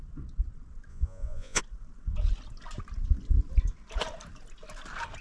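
Water splashing and pouring in two short spells, with a sharp knock a little before two seconds in.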